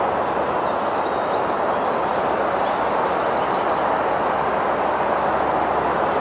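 A small songbird sings a quick run of high chirps and trills from about one to four seconds in, over a steady outdoor hiss.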